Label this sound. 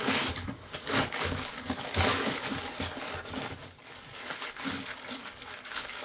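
handling noise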